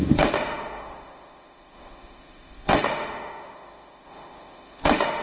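Three shots from a Smith & Wesson .38 Special Airweight revolver, about two and a half seconds apart, each trailing off in a short echo.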